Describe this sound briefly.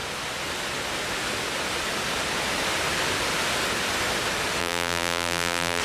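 Water pouring over a concrete lake spillway and churning through the rocks below.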